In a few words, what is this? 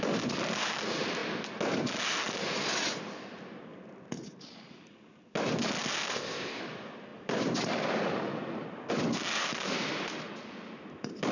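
fireworks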